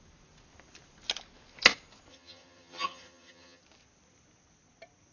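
A few sharp clinks and knocks of a long metal spoon against a dark glazed earthenware crock, the loudest about one and a half seconds in.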